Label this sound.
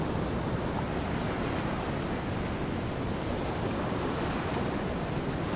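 ocean waves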